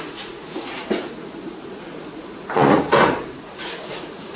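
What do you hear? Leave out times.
A sheet-metal electric fireplace insert being lifted by its handles and slid into a fireplace opening: scattered knocks, bumps and scraping against the firebox and hearth.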